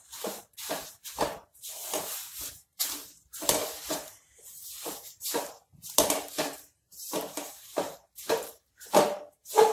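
Spatula stirring roasted sesame seeds into thick jaggery syrup in a metal kadhai: repeated scraping and rustling strokes, about two a second.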